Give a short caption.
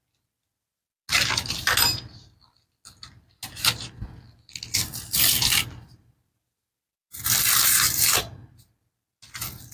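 Cardboard Argo cornstarch box being cut and torn open with a small blade.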